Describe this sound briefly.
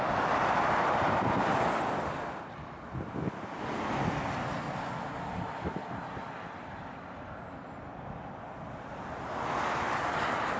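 Motorway traffic with lorries and cars passing at speed: tyre and road noise swells and fades.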